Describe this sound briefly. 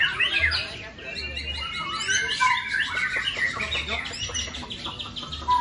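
Many caged white-rumped shamas (murai batu) singing at once in competition: overlapping whistled phrases, rising and falling glides and rapid trills and chirps, with no pause.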